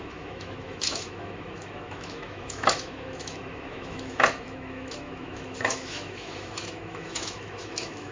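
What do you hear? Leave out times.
Metal fluted pastry wheel cutting puff pastry on a board.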